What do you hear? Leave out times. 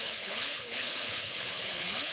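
Yamaha Banshee ATV's two-stroke twin engine running hard at high revs, the quad stuck and straining against a steep dirt bank.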